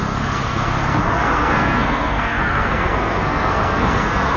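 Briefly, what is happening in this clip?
Busy city road traffic.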